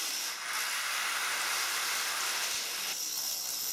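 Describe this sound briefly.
Long chains of domino tiles toppling.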